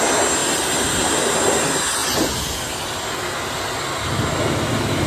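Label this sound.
hair dryer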